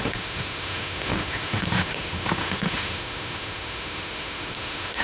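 Small wood campfire crackling, with scattered sharp pops over a steady hiss, as a canteen cup of water boils in the flames.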